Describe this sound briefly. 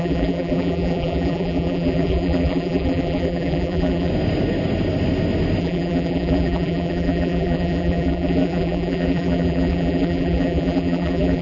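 Helicopter in steady flight heard from inside its cabin: constant engine and rotor noise, even in level throughout.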